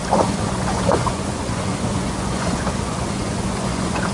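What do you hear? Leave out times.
A hooked trout splashing at the water's surface as it is played in close to shore.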